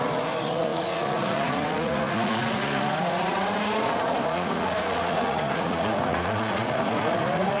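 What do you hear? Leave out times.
Engines of several small rallycross cars from the up-to-1600 cc class racing together. Their engine notes overlap, climbing and dropping again and again as the drivers rev through the gears and lift for corners.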